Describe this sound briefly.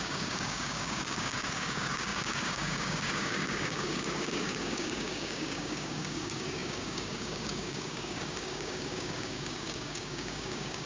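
A six-car N gauge model diesel railcar train running past on model track: a steady rolling and motor whir from its wheels and mechanism, with frequent small clicks as the wheels run over the track.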